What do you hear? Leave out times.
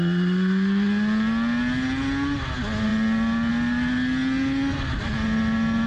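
Two-stroke 250 twin motorcycle engine, believed to be from a Yamaha RD250, running steadily.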